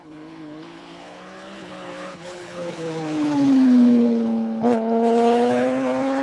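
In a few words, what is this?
rally car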